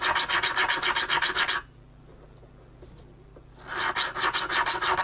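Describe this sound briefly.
Diamond file sawing back and forth across the glass base of a Saticon camera tube, scoring round it so the base can be broken off. It makes quick, even rasping strokes in three runs.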